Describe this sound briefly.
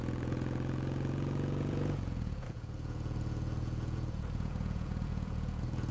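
Kawasaki W1 Special's vertical-twin engine and exhaust on the move.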